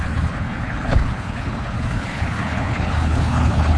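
A car's engine and tyre noise as it drives along the road, a steady low rumble that grows a little toward the end, with one short sharp click a little over a second in.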